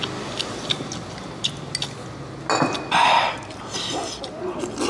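Chopsticks clicking and tapping against a small porcelain bowl as food is picked out of it, with a short noisy slurp a little over two and a half seconds in.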